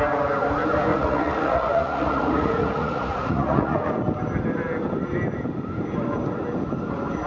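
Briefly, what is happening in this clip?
A motorcade of cars and escort vehicles passing slowly, with a siren sounding.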